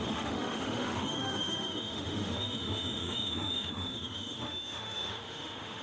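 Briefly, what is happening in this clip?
Loaded freight cars (tank cars and boxcars) rolling past at close range, their steel wheels running on the rails with a continuous rumble and clatter.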